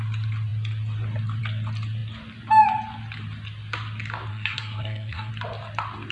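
A baby macaque chewing and handling a banana, with many small clicks and smacks, and one short, high squeak about two and a half seconds in. A steady low hum runs underneath.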